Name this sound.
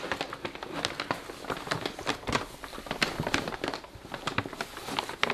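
paper bag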